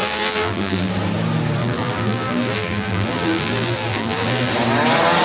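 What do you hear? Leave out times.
Several demolition derby cars' engines revving hard and easing off, their overlapping engine notes rising and falling.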